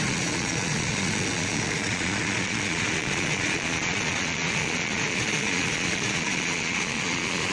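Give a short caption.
Steady hum and whoosh of a CO2 laser engraving machine running, its fans and motors droning evenly.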